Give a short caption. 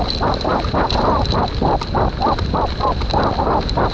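Mountain bike rolling fast over a sandy, rutted dirt track behind a running dog, with quick, even, rhythmic hard breathing and a low rumble of tyres and bike.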